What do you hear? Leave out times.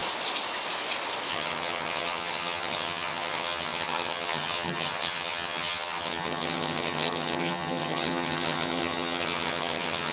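Heavy rain pouring steadily onto parked cars and pavement in a summer rainstorm.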